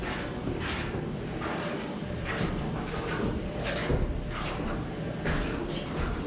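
Footsteps on wooden stairs and plank decking, a few steps a second at a walking pace, over a steady low machine hum.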